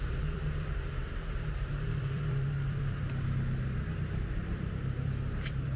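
Road traffic: a steady low rumble of car engines, with a faint click about five and a half seconds in.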